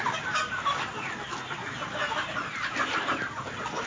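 A large flock of desi (native) chickens clucking, with many short calls overlapping into a continuous chorus and a couple of sharper calls about half a second in.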